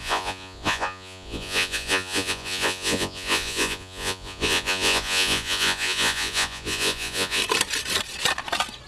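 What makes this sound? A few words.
shovel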